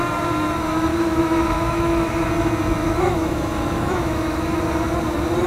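Parrot Anafi quadcopter hovering, its propellers giving a steady, fairly quiet whine with brief wobbles in pitch a little past two and a half and three and a half seconds in.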